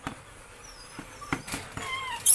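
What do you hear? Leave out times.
Belgian Malinois puppies whining and yelping in short, high, wavering calls, among scattered knocks and clatters.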